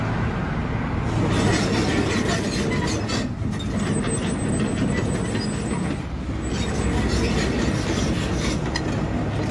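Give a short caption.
Kobelco crawler excavator's diesel engine running steadily with a deep hum, with a few sharp clicks.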